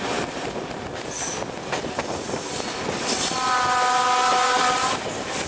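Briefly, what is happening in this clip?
Horn of a Czech class 749 'Bardotka' diesel locomotive hauling the train.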